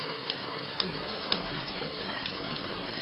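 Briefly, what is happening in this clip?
Steady rain during a night thunderstorm, with scattered sharp ticks of drops striking a surface.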